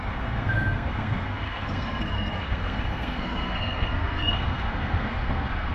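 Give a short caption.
Steady hum of city road traffic.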